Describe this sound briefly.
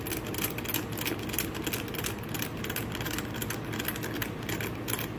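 A precision screwdriver driving the last two small screws back into a Garmin nuvi 350's plastic case: a fast, uneven run of light clicks.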